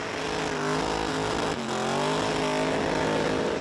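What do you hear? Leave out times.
Supercharged Holden VK Commodore engine revving hard in a burnout, its revs rising and falling again and again over the noise of the spinning rear tyres.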